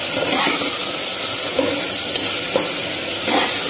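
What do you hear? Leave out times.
Diced bottle gourd frying with a steady sizzle in oil in an aluminium pot.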